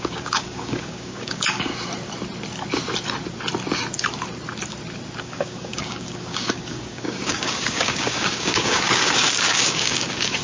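A man biting into and chewing a Wendy's Triple Baconator bacon cheeseburger, faint, with scattered wet mouth clicks. The chewing gets louder and busier from about two-thirds of the way in.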